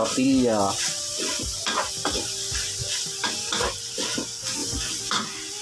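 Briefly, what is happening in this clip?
Sliced pork intestines sizzling in a hot wok of margarine and olive oil, stirred with a wooden spatula that scrapes and knocks against the metal pan again and again.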